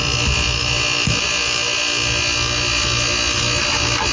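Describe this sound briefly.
Rheem heat pump outdoor unit running with a steady buzzing hum.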